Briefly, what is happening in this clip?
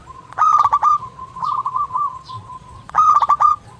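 Zebra dove (perkutut) singing.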